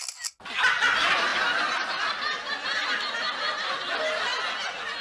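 Canned audience laughter: a laugh track of many people laughing together. It comes in after a brief sound about half a second in and carries on steadily.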